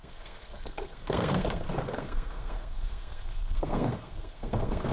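Royalex canoe hull dragged out of the water up a rocky shore and turned over, scraping and thudding against the rocks and ground in three loud spells: about a second in, near four seconds, and near the end.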